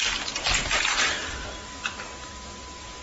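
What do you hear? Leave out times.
Computer keyboard keystrokes.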